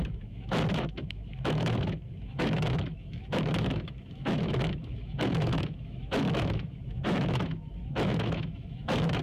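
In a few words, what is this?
windshield wiper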